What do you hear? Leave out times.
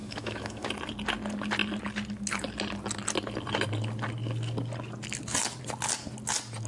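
Close-miked eating: wet chewing of chewy rice cakes and saucy noodles.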